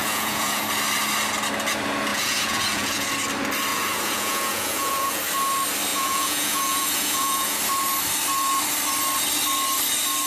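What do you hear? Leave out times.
Harsco rail track maintenance machine's diesel engine running as it travels past on the rails, with a steady mechanical hum.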